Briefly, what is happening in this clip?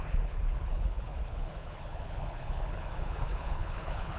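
Jet airliner's engines running loudly and continuously over a deep, unsteady rumble.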